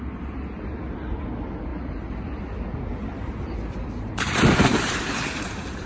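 A man jumping from a boat into a river: one big splash as he hits the water about four seconds in, dying away over a second or so, over a steady low rumble.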